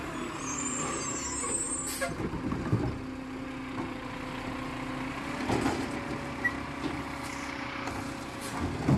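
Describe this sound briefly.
Garbage truck's diesel engine running.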